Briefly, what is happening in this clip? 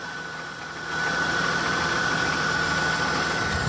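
The Holden VT's LS1 V8 being cranked over by its starter on a first start attempt.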